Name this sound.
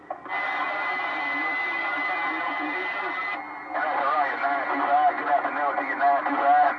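CB radio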